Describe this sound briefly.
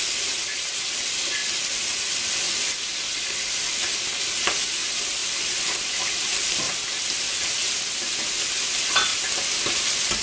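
Tomato and egg frying in a pan, a steady high sizzle with crackles.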